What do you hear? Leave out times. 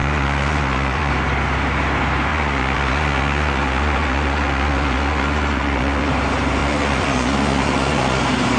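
Air-cooled Deutz F4L912 four-cylinder diesel of an Otokar M-2000 minibus, heard from inside the cab while driving. The engine runs under load.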